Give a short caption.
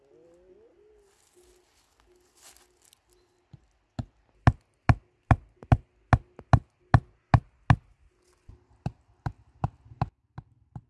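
A wooden stake being driven into the ground with a stone.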